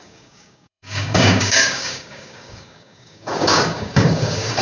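A wooden cupboard door is opened and metal cooking pots clatter and knock as one is pulled out from inside. There is a cluster of sharp knocks about a second in and more clattering a little past halfway.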